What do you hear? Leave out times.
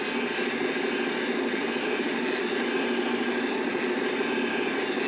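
Bench grinder running with a steel skew chisel held free-hand against its grinding wheel to sharpen the bevel: a steady grinding hiss over the motor's hum.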